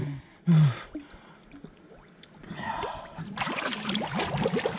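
A short vocal gasp or grunt about a second in, then, from about three seconds in, river water splashing and sloshing steadily with many small sharp splashes.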